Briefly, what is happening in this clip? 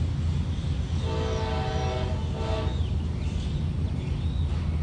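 Distant locomotive air horn.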